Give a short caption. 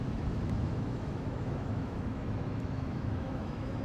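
JR Central 211 series electric train, coupled to a 313 series set, running slowly into a station platform with a steady rumble.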